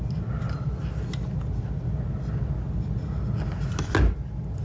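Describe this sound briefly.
Handling sounds: a screwdriver tapping and scraping against a transformer and its wiring inside a metal case.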